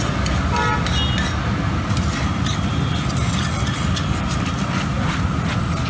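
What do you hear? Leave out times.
Steel spatula scraping and tapping on a large flat iron griddle (tawa) while working an egg masala mixture, over a steady hum of street traffic.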